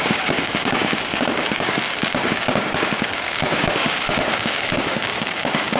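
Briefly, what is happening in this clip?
Fireworks display in a rapid barrage.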